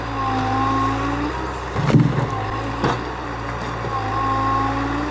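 Log truck's diesel engine running steadily to drive the loading crane's hydraulics, with a whining tone that slowly rises and falls in pitch as the crane works. Two sharp knocks come about midway.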